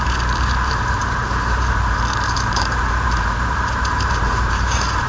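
Scissors snipping through paper while trimming around a small cut-out, heard as irregular short clicks in small clusters over a steady background hum.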